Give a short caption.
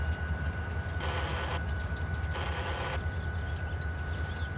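Diesel-hauled freight train rolling in.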